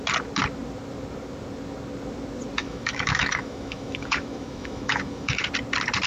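Computer keyboard typing: a few separate keystrokes, a pause of about two seconds, then quicker runs of keys.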